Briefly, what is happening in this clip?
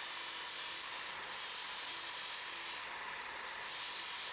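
High-speed power tool running steadily with a high whine and hiss.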